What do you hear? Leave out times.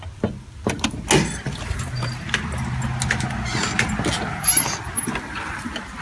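Scattered clicks, knocks and metallic jingles from a dog's leash clip and collar hardware.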